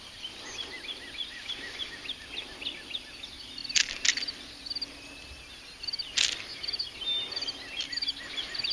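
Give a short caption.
Outdoor ambience by the water.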